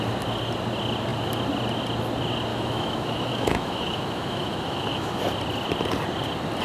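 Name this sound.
cricket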